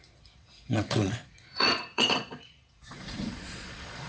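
Kitchenware clinking: one sharp, ringing clink about two seconds in, with a lighter clatter just after, then faint room noise.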